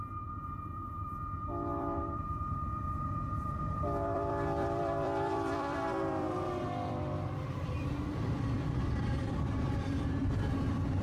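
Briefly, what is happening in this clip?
Union Pacific freight train's diesel locomotives passing close by, sounding a multi-chime air horn.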